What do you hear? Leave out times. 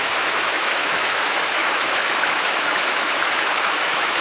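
Mountain stream rushing steadily, with a few faint brief crackles over it.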